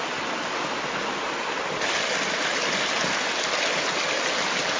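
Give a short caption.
Shallow river water rushing over stones in rapids.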